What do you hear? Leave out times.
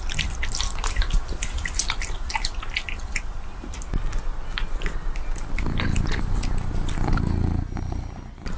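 A cat chewing and biting raw meat: a dense, irregular run of wet smacks and sharp chewing clicks.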